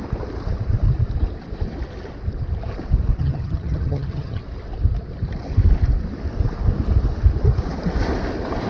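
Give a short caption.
Wind buffeting the microphone in gusts, with small waves washing and splashing against shoreline rocks.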